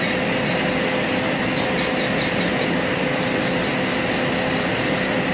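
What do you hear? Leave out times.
Electric nail drill (e-file) with a sanding band running at a steady speed as it files down acrylic nails, a constant motor whine with the light grinding of the band on the acrylic.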